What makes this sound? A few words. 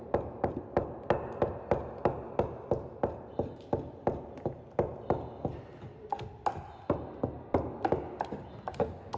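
mortar and pestle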